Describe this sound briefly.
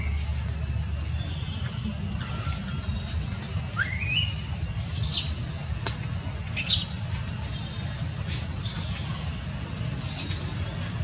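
Birds chirping in forest.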